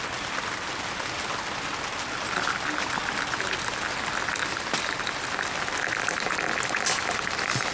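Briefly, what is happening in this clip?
Hot water poured in a thin stream from a metal pot into a small gooseneck drip kettle, filling it.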